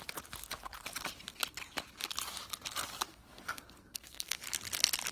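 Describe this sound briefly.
Thin clear plastic bag crinkling and tearing, with the rustle and taps of a small cardboard box, as a diecast toy car is unwrapped by hand. The crackling comes in irregular bursts.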